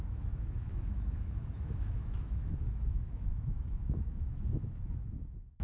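Wind buffeting an action camera's microphone on an open rooftop, a loud low rumble that rises and falls in gusts, with a faint hum of city traffic under it. The sound drops out abruptly near the end.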